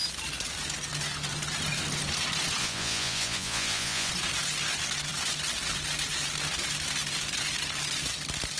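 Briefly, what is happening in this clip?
Twin-shaft metal shredder running.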